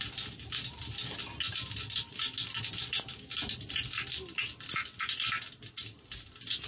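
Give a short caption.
Crackling and spitting from a pot of oil heating over a wood fire.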